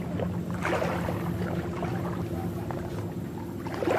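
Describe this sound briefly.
A steady low hum runs throughout, with scattered taps, scrapes and brief rustles as a child digs with a stick around a plastic bucket on a sandy, rocky shore.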